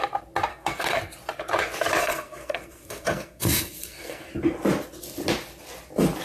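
Light plastic clicks and taps of an HO scale model shipping container being handled and seated onto a plastic model well car: a quick run of small clicks, then a few separate taps.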